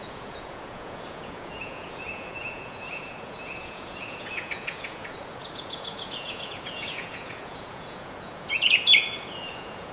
Lithuania, birds at the villa
they are everywhere...
14 May 2011, 15:00